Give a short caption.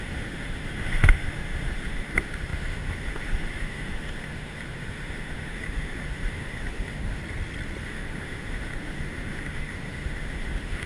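Orbea Occam mountain bike ridden along a dry dirt and gravel trail: a steady high rattle from the tyres and bike, broken by many sharp knocks over bumps.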